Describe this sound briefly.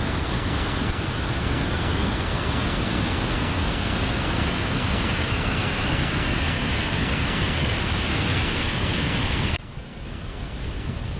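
A fast mountain stream rushing steadily, a dense hiss with a deep low rumble under it.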